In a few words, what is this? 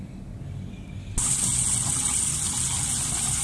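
water tap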